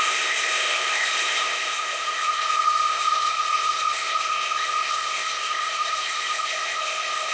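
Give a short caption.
Band saw resawing a thin veneer off the face of a wooden board, the blade cutting steadily through the wood at a slow feed.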